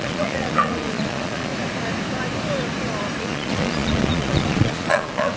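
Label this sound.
cygnet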